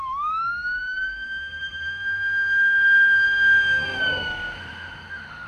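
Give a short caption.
A siren sounding one high, steady tone.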